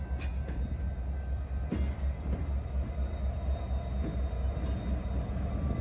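Norfolk Southern diesel-electric locomotive running light past at close range, its engine rumbling steadily, with a few sharp clicks from its wheels over the rail joints and junction.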